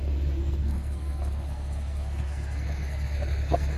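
Steady low rumble, with a few faint taps near the end.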